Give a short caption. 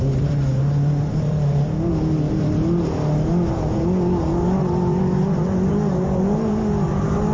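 Off-road race buggy's engine running hard, heard from on board.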